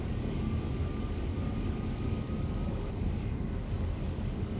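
Cabin noise inside a Caio Mondego II articulated city bus on a Volvo B8RLEA chassis under way: a steady low engine drone and road rumble. A faint thin whine rises above it for about two seconds, starting about half a second in.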